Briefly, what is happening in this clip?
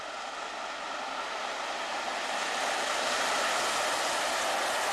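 Peppercorn A1 Pacific steam locomotive 60163 Tornado passing at speed with its train of coaches.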